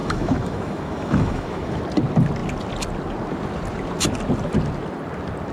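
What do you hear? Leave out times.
Sea water lapping and slapping against a fishing kayak's hull, with a steady wash of sea noise and scattered light knocks and clicks.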